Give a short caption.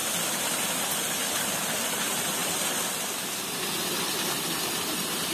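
Small woodland stream spilling over rocks in little falls into a shallow pool.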